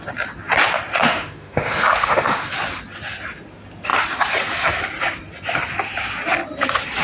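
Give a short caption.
Hands opening a corrugated cardboard shipping box: irregular rustling and scraping of the flaps.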